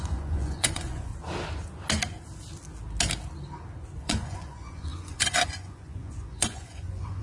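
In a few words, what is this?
garden hoe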